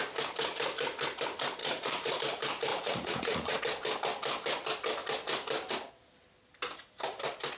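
Eggs and sugar beaten by hand in a plastic bowl, the utensil clacking rapidly against the bowl about five strokes a second. The beating is meant to dissolve the sugar completely into the eggs. It stops for under a second about six seconds in, then carries on.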